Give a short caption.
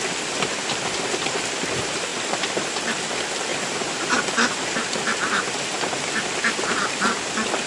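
Ducks quacking in short bursts over a steady hiss of rain.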